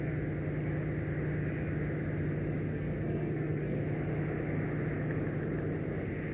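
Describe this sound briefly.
Fire apparatus diesel engine running steadily at low revs, heard close to the camera mounted on the truck.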